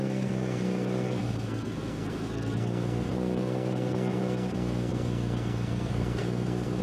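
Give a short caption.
Freshly installed Toyota 3S-GTE turbocharged inline-four of a 1990 Celica All-Trac GT-Four running.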